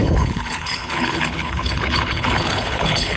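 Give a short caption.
Footsteps crunching on gravel while walking.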